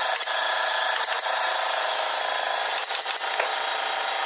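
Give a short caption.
Pneumatic upholstery staple gun driving staples into a wooden sofa frame.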